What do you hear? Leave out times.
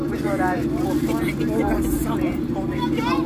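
Steady low drone inside the passenger cabin of a Boeing 737 taxiing with its engines at idle, with voices talking over it.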